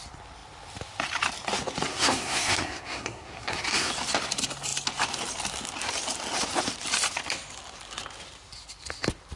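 Irregular crunching and crackling of debris, with one sharp knock about eight and a half seconds in.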